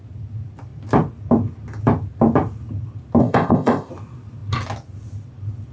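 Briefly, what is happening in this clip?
Craft tools and supplies being handled and rummaged through: a string of irregular short clicks and knocks.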